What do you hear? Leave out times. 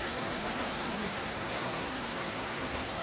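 Steady, even rush of a waterfall and the stream cascading over rocks below it.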